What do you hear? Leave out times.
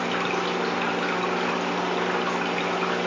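Aquarium filter water trickling and splashing steadily into the tank, over a steady low hum from the tank's pump.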